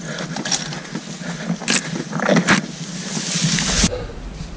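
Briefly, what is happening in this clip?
Footsteps of a man walking through pine-forest litter of needles and twigs under the weight of a red deer hind carried on his back: a rustling, crackling tread.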